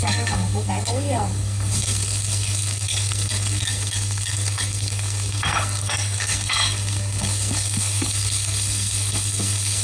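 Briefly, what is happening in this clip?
Butter and strips of salted radish sizzling as they fry in a nonstick pan, with a utensil stirring and clicking against the pan.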